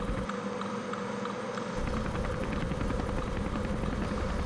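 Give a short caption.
Military helicopter in flight.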